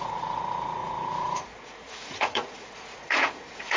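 Airbrush air supply giving a steady, buzzing whine for about a second and a half, then cutting off, just after the air pressure is turned up. A few sharp clicks follow as the airbrush is handled.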